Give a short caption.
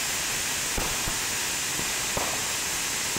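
Fireworks.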